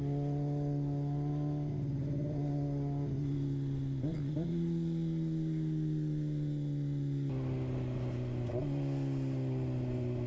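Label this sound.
motorcycle engine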